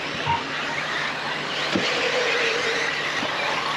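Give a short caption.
Several brushless electric off-road RC cars racing, their motors whining up and down in pitch as they accelerate and brake, over a steady hiss of drivetrain and tyres, with a few short knocks.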